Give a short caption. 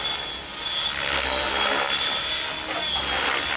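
Electric radio-controlled helicopter (Rave ENV with 710 mm flybarless main blades) in flight.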